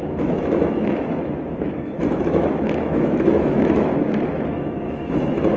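Fireworks and firecrackers going off all over the city, heard from afar as a continuous dense rumble of overlapping bangs and crackles, with a few sharper pops standing out.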